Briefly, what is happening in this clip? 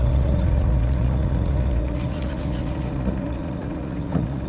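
A boat motor running steadily.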